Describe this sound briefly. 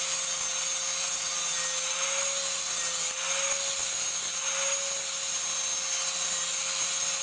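Electric angle grinder running without a break, its disc grinding rust off a metal bar held in a vise. A steady whine whose pitch dips and recovers slightly again and again as the disc is pressed into the metal and eased off.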